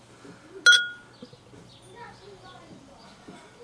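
A single sharp glass clink about a second in, with a brief ringing tone, as the glass beer bottle knocks against the pint glass. Faint handling sounds follow.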